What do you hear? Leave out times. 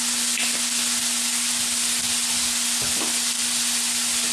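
Chicken breasts sizzling steadily on a hot grill, with a steady low hum under the sizzle.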